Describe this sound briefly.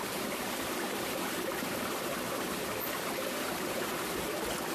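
Shallow mountain stream running over rocks, with intermittent splashes as hands swish bunches of wild chives in the water to rinse them.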